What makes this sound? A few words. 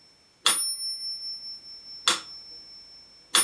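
metronome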